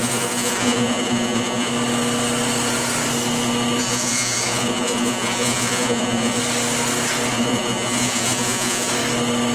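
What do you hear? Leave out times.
Wood lathe running steadily with a hum while a turning tool cuts a spinning block of hard hickory, a continuous hiss of cutting.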